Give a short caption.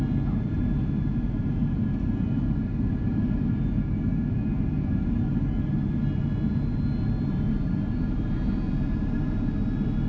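Cabin noise of a Boeing 767-400ER in flight, heard from inside the forward cabin: a steady rush of airflow under the even hum and whine of its General Electric CF6 turbofans.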